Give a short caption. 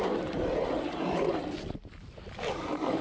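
Motor-driven ice auger running as it bores through the lake ice.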